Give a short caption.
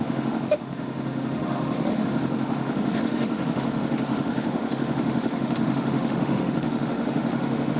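Van's RV-6's piston engine running steadily at low power with the propeller turning, heard from inside the cockpit as the plane rolls along a grass strip after landing.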